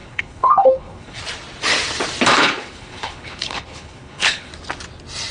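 A smartphone gives a short run of falling beeps as a call ends. Rustling and a few sharp clicks follow, the loudest rustle about two seconds in.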